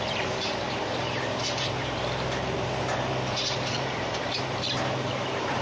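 Budgerigars chirping in scattered short, high calls, several in quick succession around the middle, over a steady low hum.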